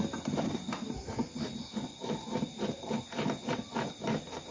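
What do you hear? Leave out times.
A screwdriver turning a screw out of the plastic base of a Cosmos rice cooker.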